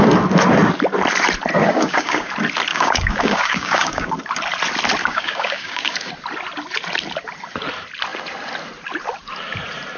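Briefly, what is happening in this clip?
A creek boat's hull being pushed off a muddy bank into shallow water.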